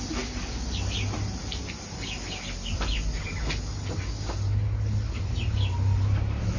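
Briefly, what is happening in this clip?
Small birds chirping in short, repeated calls over a low rumble.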